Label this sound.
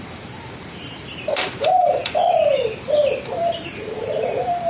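dove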